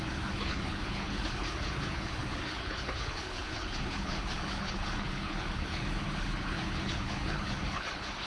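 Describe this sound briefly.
Motorbike engines idling and pulling away at close range, a steady low rumble.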